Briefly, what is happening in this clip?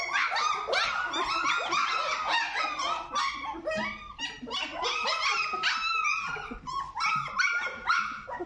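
A litter of 17-day-old puppies whining, yipping and squeaking without pause, many short calls overlapping into one continuous chorus.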